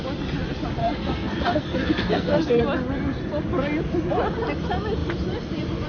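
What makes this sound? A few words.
voices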